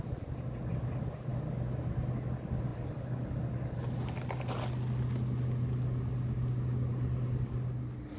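ThermoTec 12 kW air source heat pump running, really quiet: a steady low hum with the fan's air noise, which fades shortly before the end.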